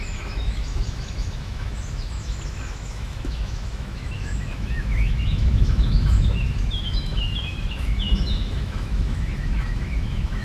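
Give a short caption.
Steady low background rumble with many short, high chirps of small birds scattered through it in clusters.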